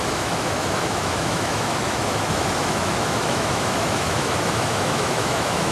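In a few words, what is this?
helicopter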